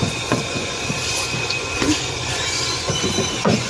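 Light knocks and clicks of plastic toys being handled, with one sharper click near the end.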